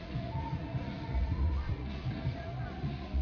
Xinmin Rd., 宜蘭市東門里 - Festival
Festival, Traffic Sound, At the roadside
Sony PCM D50+ Soundman OKM II
Yilan County, Taiwan, 26 July 2014